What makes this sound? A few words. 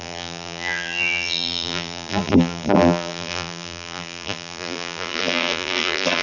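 cordless drill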